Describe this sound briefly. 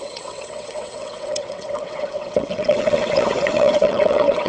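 Scuba diver breathing through a regulator underwater.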